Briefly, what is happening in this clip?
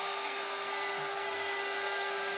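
Handheld craft heat gun running steadily, its fan blowing hot air with a constant hum, as it melts embossing powder on raised lettering.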